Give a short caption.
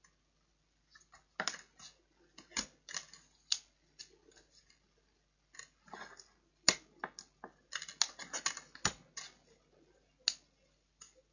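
Double-sided tear tape being pulled off and pressed onto cardstock by hand.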